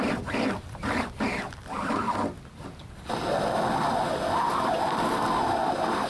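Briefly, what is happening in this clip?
Breath blown into the valve of a canoe flotation airbag to inflate it by mouth: a quick run of short puffs.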